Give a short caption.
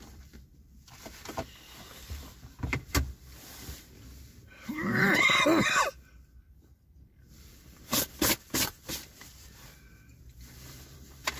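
A man's drawn-out wordless vocal sound.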